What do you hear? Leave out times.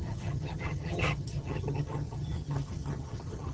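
Three-week-old Labrador puppies panting softly.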